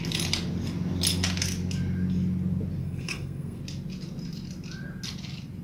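Lace fabric rustling and crinkling as hands shift and smooth it flat on a mat, in short irregular bursts over a steady low hum.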